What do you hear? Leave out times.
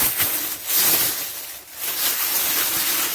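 Thin plastic bag rustling and crinkling as raw beef and salt are kneaded and shaken inside it on a wooden chopping board.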